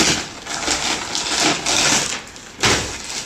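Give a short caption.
Gift wrapping paper and plastic packaging rustling and crinkling as a present is unwrapped by hand.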